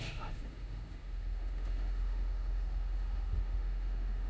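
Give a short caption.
Truck engine running at low speed, heard from inside the cab, a steady low rumble.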